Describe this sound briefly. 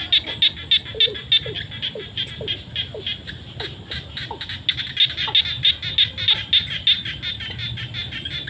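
Frogs calling.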